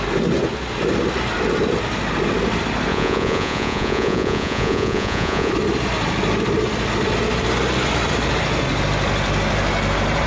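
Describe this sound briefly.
Alfa Romeo Giulia 1600 Sprint GT's twin-cam four-cylinder engine running at low speed with a rhythmic pulse.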